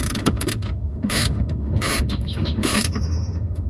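A hand screwdriver driving screws into the plastic lower steering column cover: short rasping, ratchet-like strokes, roughly one a second at uneven spacing.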